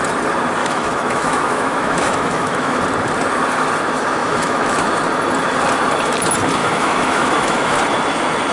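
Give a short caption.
Freight train rolling steadily, heard from a car driving alongside, with the rumble of the cars and road noise mixed together.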